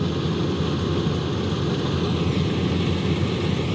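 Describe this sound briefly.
Kubota DC-105X combine harvester's diesel engine and threshing machinery running under load while harvesting rice, growing louder as the machine comes close.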